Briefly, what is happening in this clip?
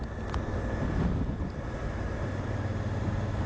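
Honda Africa Twin's parallel-twin engine running steadily on the move, with wind noise buffeting the microphone.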